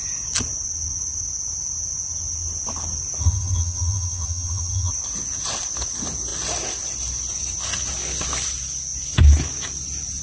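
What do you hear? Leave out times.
Insects trilling steadily in one high, even tone. Over it come sharp knocks.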